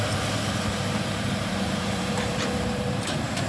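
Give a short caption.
Hitachi crawler excavator's diesel engine running steadily while the machine swings and digs, with a steady higher tone over the engine hum. Sharp knocks and clanks come now and then.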